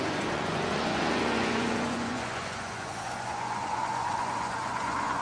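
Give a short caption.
An engine-like mechanical whir over a rushing noise.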